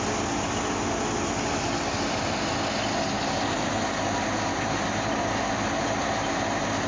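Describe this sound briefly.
Wheat thresher driven by an NH Ghazi 480 tractor, running steadily under load as it threshes wheat: the tractor's diesel engine and the thresher's spinning drum and fan make one continuous mechanical din.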